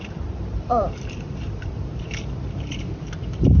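Light clicks and scrapes of small die-cast toy cars being handled and set down on concrete, with a short low thump near the end, the loudest moment.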